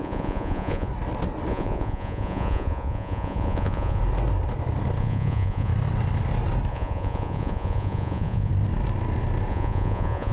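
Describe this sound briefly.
Motorcycle riding along a dirt track: the engine runs steadily under a loud, uneven rumble of wind on the microphone.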